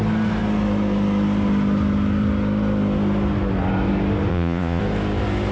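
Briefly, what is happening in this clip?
Off-road side-by-side engine running hard at fairly steady revs while driving through deep mud.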